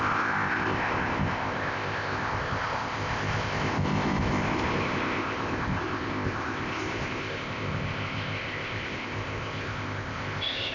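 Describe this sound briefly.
Steady city road traffic.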